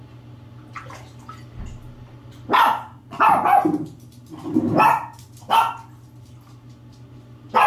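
A dog barking: a run of short barks about three to six seconds in, then one more near the end.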